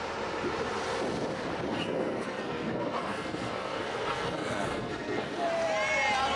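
Wind buffeting the microphone over street traffic noise as a truck passes close by, with voices calling out loudly in the last two seconds.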